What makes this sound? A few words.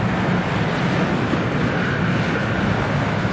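ship engine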